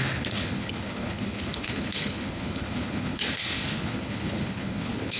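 Lego plastic pieces clicking as they are handled and pressed together: a few sharp, small clicks over near silence, the loudest two close together about three and a half seconds in and another near the end.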